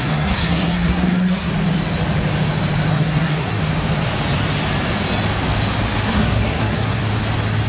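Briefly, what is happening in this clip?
Freight train cars rolling steadily past, the wheels rumbling on the rails.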